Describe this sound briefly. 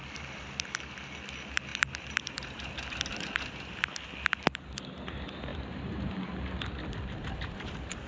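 Wind rumbling on the microphone, with irregular sharp clicks and crackles scattered throughout.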